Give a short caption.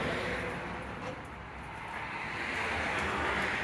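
Road traffic passing by.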